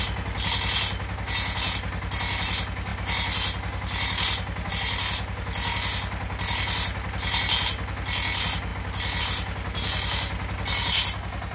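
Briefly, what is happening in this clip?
A homemade grinder, a small electric motor spinning an abrasive wheel, sharpening a sawmill band saw blade one tooth at a time.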